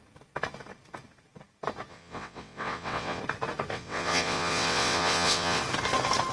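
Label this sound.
simmering pot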